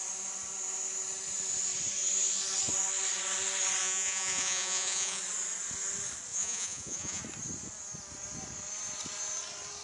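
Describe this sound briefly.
DJI Mavic Pro quadcopter's propellers buzzing in flight, a high whine whose pitch dips and rises as it manoeuvres.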